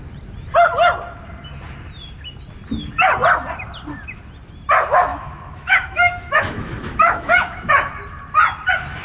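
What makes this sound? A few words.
animal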